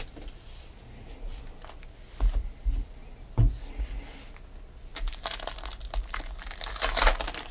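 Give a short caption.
Thin 2016 Topps Gold Label baseball cards being handled and sorted into piles.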